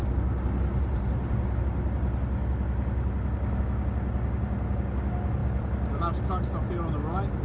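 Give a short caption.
Steady low drone of a conventional truck's engine and road noise, heard from inside the cab while cruising at a constant speed.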